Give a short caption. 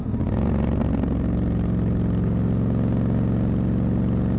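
Triumph Scrambler 1200 XC's 1200 cc parallel-twin engine running under way, raw sound from the rider's seat.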